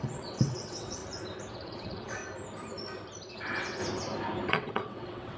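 A small stainless steel bowl set down on the table with a sharp metallic clink just after four and a half seconds in, after a dull knock about half a second in. Birds chirp quickly and repeatedly in the background.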